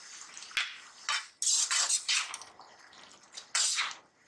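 Perforated metal slotted spoon stirring wet spinach and potatoes in a metal kadhai: a sharp knock of metal on metal about a second in, then several short scraping strokes against the pan.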